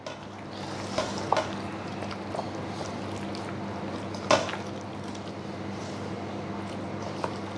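A hand squishing and kneading chicken pieces in thick tandoori masala marinade in a steel bowl, rubbing the masala in. A few sharp clicks come through, the loudest a little before halfway, over a steady low hum.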